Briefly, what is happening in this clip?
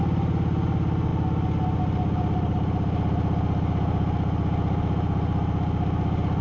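A vehicle's engine droning steadily at cruising speed, heard from on board. A low hum is joined by a fainter higher whine that drifts slightly in pitch, along with wind and road noise.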